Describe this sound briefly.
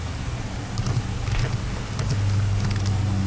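Computer keyboard being typed on: keys clicking in irregular runs with short pauses, over a low steady hum.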